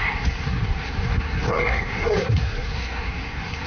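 A dog barking a few times, short separate barks, the first one falling in pitch.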